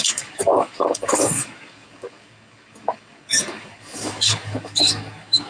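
A person moving about off-camera: rustling and shuffling in the first second and a half, then a few faint, scattered clicks and knocks.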